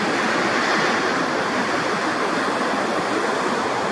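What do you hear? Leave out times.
Cessna Citation Sovereign business jet's twin turbofan engines heard as a steady rushing roar as it touches down and rolls out along the runway.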